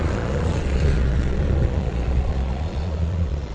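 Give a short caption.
Diesel engines of a line of farm tractors running as they drive past one after another.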